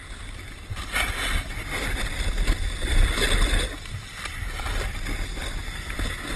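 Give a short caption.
Snowboard sliding and carving on packed snow.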